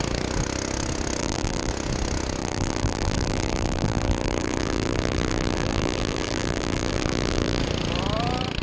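Small engine of a 212cc-class motorized bike running hard at speed, a rapid, steady buzzing, with wind and road noise rushing over the mounted camera's microphone.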